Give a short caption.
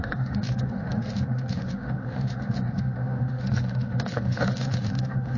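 Bicycle riding along a packed snow trail: a steady low drone with frequent clicks and rattles throughout.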